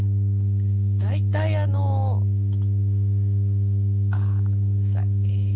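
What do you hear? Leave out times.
Loud, steady low hum, the deep 'buuun' noise left on the livestream's audio, a fault in the recording that runs under the talk.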